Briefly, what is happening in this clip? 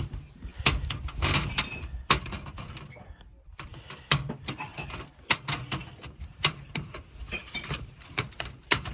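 Small scissors snipping a car grille mesh: a string of irregular sharp snips and clicks with light rattling of the mesh between them.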